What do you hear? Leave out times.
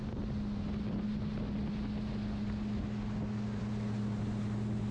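Outboard motor on a fishing boat running steadily at speed, a constant low hum under the rush of wind on the microphone and the churning wake.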